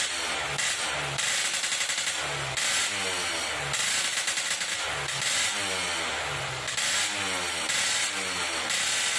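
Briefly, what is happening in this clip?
Two-stroke Yamaha F1ZR motorcycle engine through an aftermarket racing exhaust, its throttle blipped over and over.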